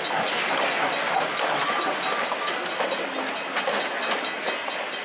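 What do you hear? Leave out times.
Steam locomotive CPR 2024's chime whistle sounds three blasts, the third the longest.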